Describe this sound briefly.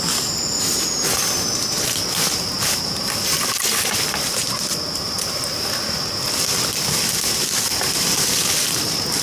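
Outdoor forest sound: a steady high-pitched insect drone with many scattered clicks, crackles and rustles over it.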